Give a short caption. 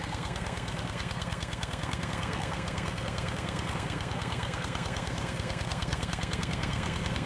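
Diesel water-pump engine running steadily, with a rapid, even chugging.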